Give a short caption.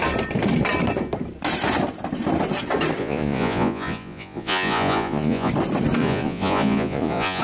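Dehusked coconuts tumbling and knocking together in irregular clattering bursts as a long-handled spade pushes them off a truck bed into plastic tubs.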